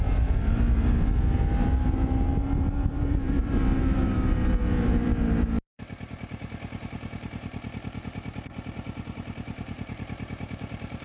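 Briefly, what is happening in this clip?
Kawasaki Ninja 650R's parallel-twin engine running on the move.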